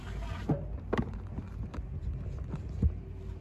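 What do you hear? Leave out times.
A boxed package rubbing and sliding against the metal walls as it is pulled out of a parcel-locker compartment, with a few light knocks and clicks scattered through.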